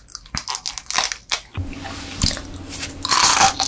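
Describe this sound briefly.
Close-miked crunching and chewing of whole raw dotted gizzard shad (jeoneo) sashimi eaten bones and all: crisp, crackly bites come in bursts, with quieter chewing between them.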